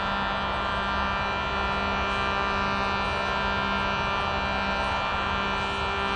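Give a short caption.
A hand-pumped reed drone box holding a steady chord of several notes.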